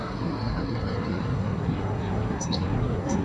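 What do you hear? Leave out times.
Steady low rumble of distant traffic.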